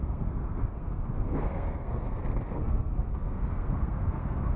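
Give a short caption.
Wind rushing over the microphone of a camera carried by a paraglider pilot in flight: a loud, steady buffeting roar, harsher during a few stronger gusts.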